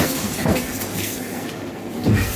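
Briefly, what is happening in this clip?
Water spraying steadily from a handheld grooming-tub sprayer into a poodle's long coat as it is soaked down, a continuous hiss of running water. A few short thumps come through it.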